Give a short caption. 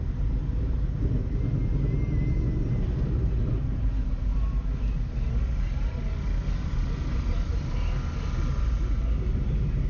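Steady low rumble of a car engine at idle, heard from inside the cabin while the car creeps along slowly.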